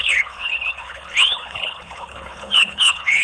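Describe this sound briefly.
Orange-headed thrush giving repeated bursts of quick chirps and twitters, with short pauses between the bursts, over a steady sound of running water.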